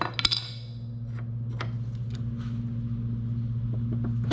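Metal-on-metal taps on a flathead screwdriver wedged into the slot of a split pulley hub on a mower deck spindle, spreading the hub to release its grip on the shaft: a quick run of sharp taps just after the start, lighter clinks as the hub is worked by hand, and another sharp tap near the end, over a steady low hum.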